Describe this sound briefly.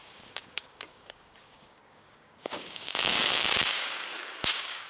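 Nico Crackling Balls ground fireworks going off in turn: three hissing bursts of coloured fire.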